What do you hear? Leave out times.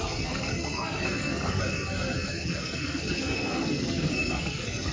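Steady engine drone with rushing-air noise, even throughout and without separate events.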